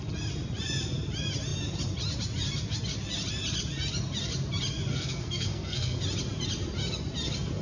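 Animal calls: a rapid series of short, high, squeaky rise-and-fall chirps, about three or four a second, that stop about seven and a half seconds in, over a steady low rumble.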